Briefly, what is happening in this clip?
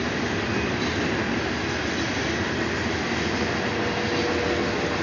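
BNSF grain train's covered hopper cars rolling past, their steel wheels running on the rails with a steady, continuous noise.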